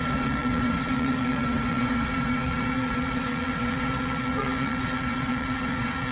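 Stepper motors of a 3018 desktop CNC router driving a rapid traverse, a steady hum at one pitch after a quick rise as the axis speeds up at the start. The machine is carrying the tool over to its touch-off switch to measure the tool-length offset.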